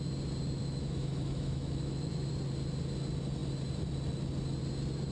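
Helicopter in level flight heard from inside the cabin: a loud, steady drone of engine and rotors with a thin, constant high whine above it.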